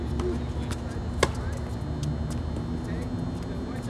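Tennis ball struck by rackets during a rally: one sharp, loud racket hit from close by about one and a half seconds in, with fainter hits and bounces from the far end of the court. A steady low hum runs underneath.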